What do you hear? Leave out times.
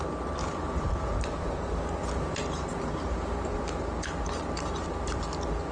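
Close-miked chewing of crispy roast pork skin from a lechon pig's head.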